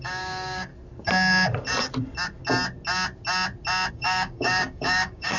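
Hand ratchet on the oxygen-sensor socket ratcheting in quick back-and-forth swings as the driver's side oxygen sensor is run in and tightened. About a dozen short rapid-clicking strokes, one longer stroke first, then settling to about two a second.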